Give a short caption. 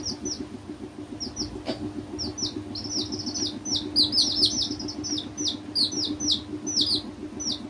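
Baby chicks peeping: many short, high, downward-sliding peeps in irregular clusters.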